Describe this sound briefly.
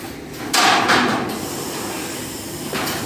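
Irregular heavy bangs from work on the steel hull of a barge under construction.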